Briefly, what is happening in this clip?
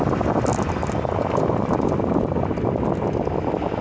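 Wind rushing over the microphone of a phone riding on a moving electric bicycle, a loud, steady, rumbling noise.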